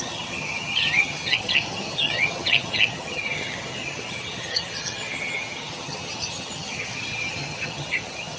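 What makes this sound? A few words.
bird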